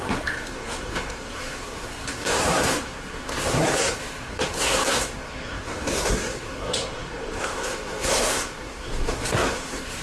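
Cardboard shipping case of card boxes being opened and handled: a run of scraping, rustling swishes of cardboard, then a sharp knock just before the end.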